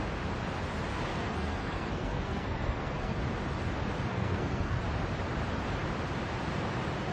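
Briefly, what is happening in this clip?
Ocean surf washing over rocks.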